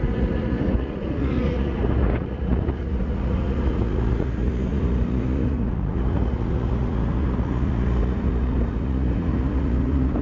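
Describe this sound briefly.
Bajaj Dominar 400's single-cylinder engine pulling hard at highway speed, heard from the rider's seat under heavy wind rush on the microphone.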